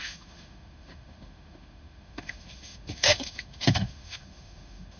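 Two short, loud thumps about half a second apart, a little over three seconds in, with a faint click at the very start.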